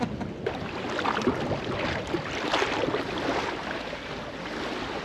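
Small waves lapping steadily at a lakeshore, a continuous wash sprinkled with small splashes.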